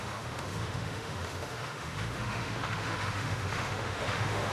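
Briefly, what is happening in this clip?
Toyota Tacoma pickups crawling slowly on a wet gravel trail: a steady low engine hum under the hiss and crackle of tyres rolling over wet gravel.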